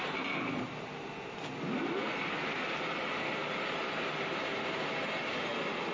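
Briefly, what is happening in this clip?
A 16K20 screw-cutting lathe's headstock gearbox and spindle running.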